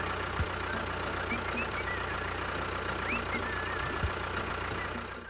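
Tractor diesel engine idling steadily with a knocking chug, with a few short rising and falling whistles on top. It drops out briefly near the end.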